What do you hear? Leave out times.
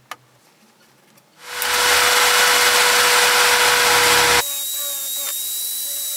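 Electric drill boring into steel square tubing.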